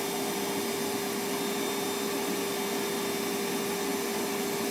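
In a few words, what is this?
shop vac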